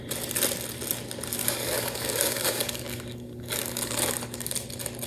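Clear plastic packaging bags of a diamond painting kit crinkling and rustling as they are handled and opened, with a brief lull a little past halfway.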